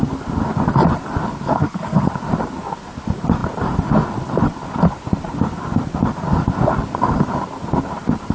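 Irregular knocks and taps, several a second, with some louder ones now and then, over a faint background haze.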